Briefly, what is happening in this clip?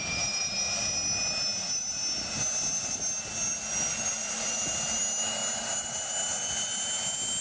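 Bundespolizei Super Puma twin-turbine helicopter running on the ground during start-up, rotor turning. Its turbine whine rises steadily in pitch as the engines spool up, over a low rumble.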